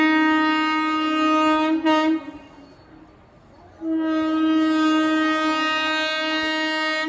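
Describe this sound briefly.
Indian Railways locomotive horn sounding one steady single-pitched note in three blasts.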